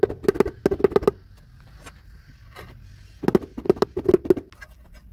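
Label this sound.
mallet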